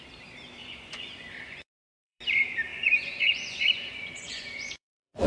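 Songbirds chirping and warbling in a busy chorus, cut off twice by a short dead silence where the recording is spliced, with a brief pop as it comes back near the end.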